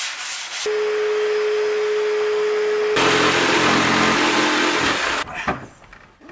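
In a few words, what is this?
sanding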